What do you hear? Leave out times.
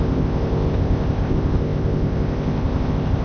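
Steady rush of wind and road noise from a car driving at speed along an open road, even and unbroken throughout.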